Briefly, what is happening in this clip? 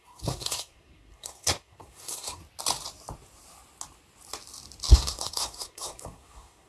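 Two graphite pencils scratching and scraping across a large sheet of paper in slow, irregular strokes.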